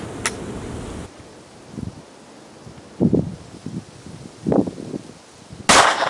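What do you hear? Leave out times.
Ruger Mark I .22 rimfire semi-automatic pistol firing about eight sharp single shots at irregular intervals: two pairs close together, a quick run of three or four, and long gaps in between. The somewhat neglected pistol had a few malfunctions on this magazine.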